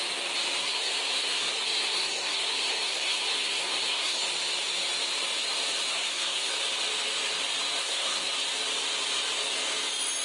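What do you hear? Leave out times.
Jobsite table saw running, its blade cutting a kerf through the plywood base of a crosscut sled as the sled is pushed through: a steady, loud whine with cutting noise.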